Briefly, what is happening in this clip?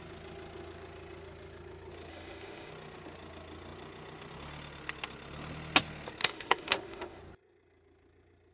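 A car tyre slowly rolling over and crushing a series of objects, with the car's engine running low underneath.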